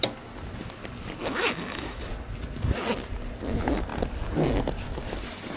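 A zipper on a motorcycle tank bag being worked open in several short zipping strokes, after a sharp click just at the start.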